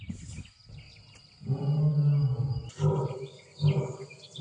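Male lion roaring: one long low roar about one and a half seconds in, followed by a run of shorter grunting roars a little more than one a second.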